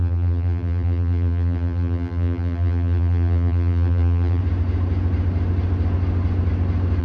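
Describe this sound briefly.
Caltrain diesel locomotive idling: a loud, steady low rumble.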